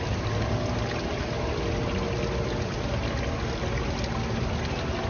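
Steady rush of pouring water, even and unbroken.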